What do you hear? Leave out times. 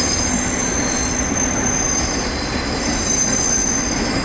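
Electric-locomotive-hauled train of empty Chiki 5500 long-rail flat wagons rolling slowly past.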